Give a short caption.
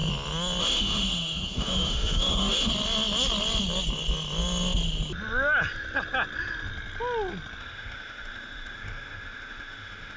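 85cc two-stroke motocross bike engine, a KTM SX85, running steadily under the rider.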